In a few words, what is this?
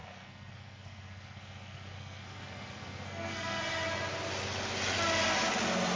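train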